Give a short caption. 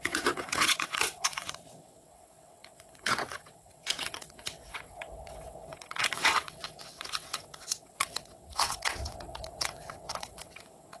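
Hard plastic toy makeup case being handled and opened: irregular clicks, taps and snaps of plastic parts, some in quick clusters, as small lipstick tubes and nail-polish bottles are handled.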